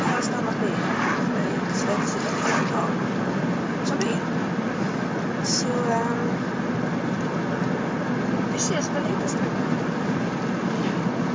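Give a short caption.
Steady road and engine noise heard inside a moving car's cabin, with a woman's voice faintly under it.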